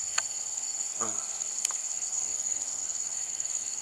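Steady high-pitched insect chorus, a continuous shrill drone with no breaks, with a few faint sharp clicks.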